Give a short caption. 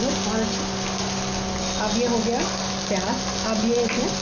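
Chopped onions sizzling in a little oil in a nonstick frying pan, stirred with a spatula that scrapes and taps against the pan.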